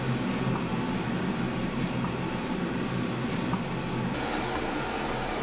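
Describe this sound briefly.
Epson Stylus Pro 4900 large-format inkjet printer running a print.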